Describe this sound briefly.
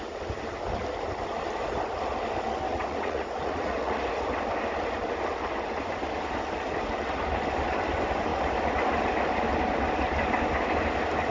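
An approaching train of EMD GP38 diesel locomotives and freight cars. There is a low engine rumble with rail and wheel noise, growing steadily louder as the train draws near.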